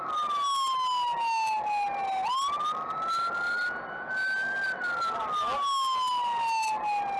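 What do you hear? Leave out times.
Fire engine siren, very loud.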